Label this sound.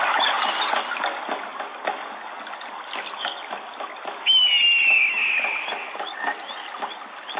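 water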